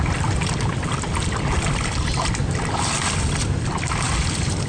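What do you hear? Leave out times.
Shallow water in a flooded rice paddy splashing and sloshing in irregular bursts as a person wades through it and gropes in it with his hands.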